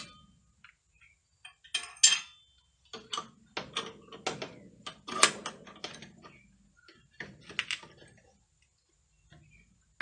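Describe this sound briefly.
A hacksaw cutting into a clamped wooden board in quick, even back-and-forth strokes, making a row of relief cuts down to a marked outline.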